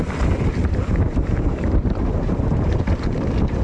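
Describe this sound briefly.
Wind noise buffeting the microphone while a mountain bike rides along a dirt trail, with short clicks and rattles from the bike over the ground.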